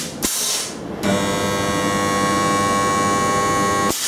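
Two short hisses of compressed air from a pneumatic rod butt welder, then the welder's transformer hums steadily while annealing current heats the clamped steel rod red-hot. The hum cuts off suddenly near the end, followed by one more short hiss of air.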